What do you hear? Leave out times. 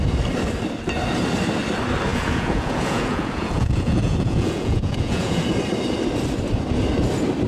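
Intermodal freight train cars rolling past on the rails: a steady rumble of steel wheels on track with repeated clicks and clatter of wheels and car connections.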